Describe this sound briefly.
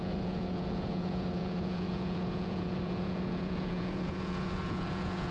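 Outboard motor of an inflatable boat running steadily at speed, with a constant engine note over the rush of water along the hull.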